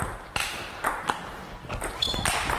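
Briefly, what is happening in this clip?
Table tennis ball being hit back and forth in a rally.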